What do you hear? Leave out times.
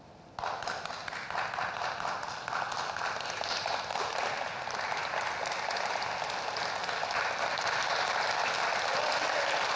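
Audience applause.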